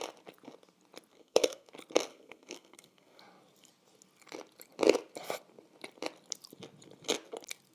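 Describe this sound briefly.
Close-miked chewing and crunching of a creamy food with crunchy pieces, eaten by the spoonful: a steady run of irregular crunches and crackles.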